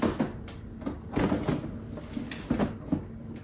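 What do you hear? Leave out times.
Plastic food containers being set down and shuffled on the shelves of an open refrigerator freezer. A series of light knocks and clatters comes in clusters.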